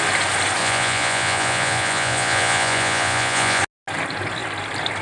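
Raw prawns with spices sizzling and bubbling steadily in oil in a metal kadai on low heat as they give up their water. The sound cuts out for a moment about four seconds in and comes back slightly quieter.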